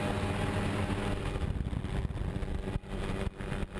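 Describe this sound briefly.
Helicopter in flight, its engine and rotor making a steady drone with several held tones, under a heavy rush of wind over the microphone and brief dropouts in the sound.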